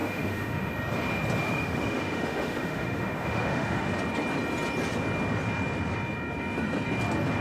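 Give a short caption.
Passing train's locomotive horn sounding a multi-note chord in three blasts: a long one, a short one.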